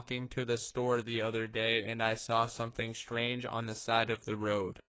Speech > Solo speech
A male speech sample
Voice, Male, Speech